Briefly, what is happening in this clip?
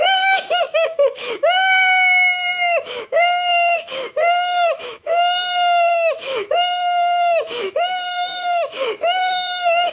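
A grown man crying like a baby, his voice pitched up high.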